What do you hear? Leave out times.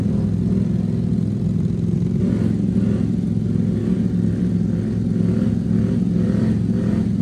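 ATV engine revving hard in deep mud.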